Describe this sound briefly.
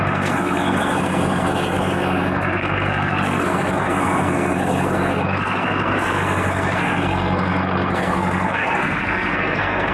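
Mahindra Arjun Novo 605 DI tractor's diesel engine running while it powers the hydraulic front loader as the grab arm is raised and moved.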